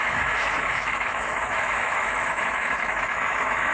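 Small butane gas burner in a model Rider-Ericsson hot-air engine's firebox hissing steadily with faint irregular ticks, warming the engine before it is started.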